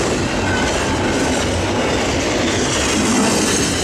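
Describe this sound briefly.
Double-stack intermodal well cars of a freight train rolling past at about 60 mph: a steady rumble and rush of steel wheels on rail with a clickety-clack rhythm that does not let up.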